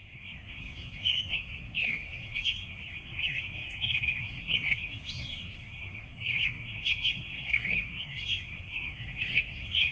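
A dense chorus of many small birds chirping and twittering at once, beginning abruptly and never pausing.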